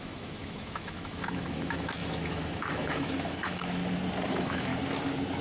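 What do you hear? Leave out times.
Footsteps on sandy ground littered with spent shotgun shells, with scattered sharp clicks and taps.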